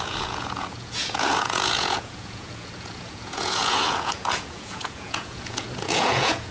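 Zippers on a textile motorcycle jacket and pants being pulled open and shut: about four rasping pulls of chunky zipper teeth, with a couple of sharp clicks from the zipper pull in between.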